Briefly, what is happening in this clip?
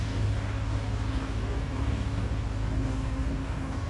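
A small motorboat's engine running at a steady cruising speed, a constant low hum under the rush of water along the hull and wind.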